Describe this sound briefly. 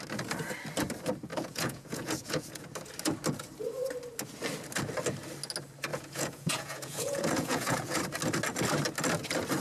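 Plastic dashboard trim bezel of a 1994 Saturn SL2 being pressed and tapped into place by hand around a newly fitted car stereo: a long run of small clicks and knocks.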